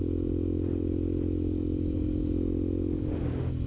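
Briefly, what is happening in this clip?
Motorcycle engine running steadily while riding on a dirt road, heard from the rider's position on the bike. The engine note dips and picks up again briefly several times as the throttle changes.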